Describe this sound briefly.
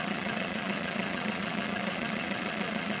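Loader tractor's engine idling steadily.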